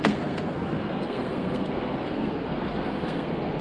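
Steady rumbling wind noise on the microphone, with a single sharp click about a third of a second in.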